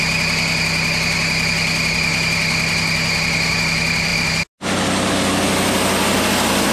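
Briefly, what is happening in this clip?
Wood-Mizer portable sawmill's engine running steadily.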